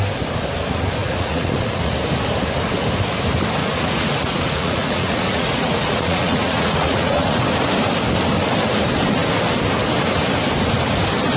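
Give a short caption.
Thunderstorm.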